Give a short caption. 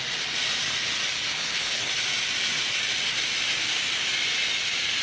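Motorized toy trains running on plastic track: a steady, high whirring of small motors and wheels.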